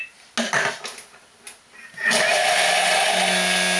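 Thermomix TM31 beeping briefly as it is set, then a few clicks. About two seconds in its motor starts at speed 7 with a loud, steady whir, the blade chopping an onion. About a second later a steady low hum comes in as the blade begins to run free, which is the sign that the onion is finely chopped.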